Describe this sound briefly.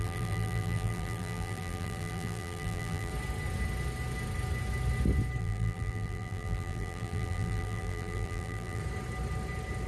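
Dutch automatic half-barrier level-crossing warning bells ringing steadily with a constant ringing tone, signalling that the barriers are down for an approaching train.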